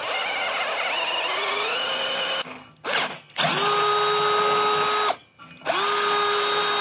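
Cordless drill boring a hole through a steel brush-guard bracket with a sharp twist bit and cutting oil, its pitch rising as it cuts for about two and a half seconds. After a short pause it runs twice more with a steady whine, each burst about a second and a half.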